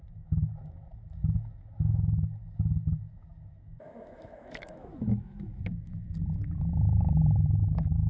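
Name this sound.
underwater water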